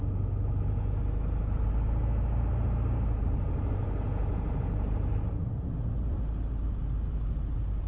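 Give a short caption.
Car being driven, with a steady low engine rumble and tyre and road noise.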